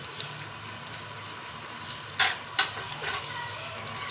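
Sliced onions beginning to fry in oil in an aluminium pot, a faint steady sizzling hiss, with two sharp clicks in quick succession about halfway through.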